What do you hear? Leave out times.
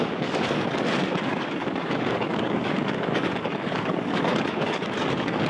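Wind rushing over the microphone held out of the open window of a moving passenger train, mixed with the train's steady running noise.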